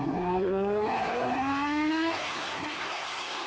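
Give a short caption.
Kawasaki Ninja H2R's supercharged inline-four running hard on a rolling-road dyno.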